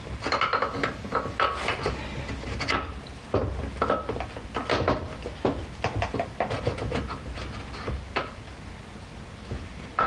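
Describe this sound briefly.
Metal engine parts clinking, knocking and scraping as a KA24E oil pump and front cover are handled and fitted onto a distributor drive gear.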